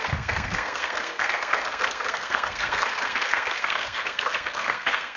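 Audience applauding: many hands clapping together in a steady patter that thins out a little near the end.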